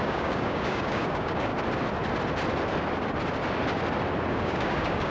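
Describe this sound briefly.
Steady static hiss from a VCR playing a blank stretch of videotape: an even, unchanging noise with faint crackle and no tone.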